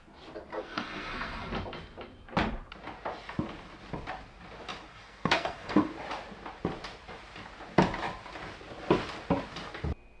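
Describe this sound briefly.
Knocks and thumps of someone moving about a wooden chalet.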